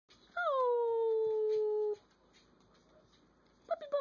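A three-week-old Corgi puppy howling: one long call that drops in pitch at the start, holds steady for about a second and a half, then stops abruptly. Right at the end a second, wavering howl begins.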